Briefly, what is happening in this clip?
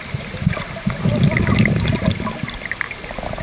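Muffled water movement and handling noise on a GoPro's waterproof housing held underwater.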